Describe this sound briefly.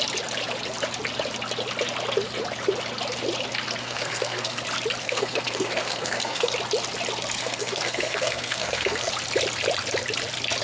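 Three-tier stone fountain running: water steadily trickling and splashing from the tiers down into the basin.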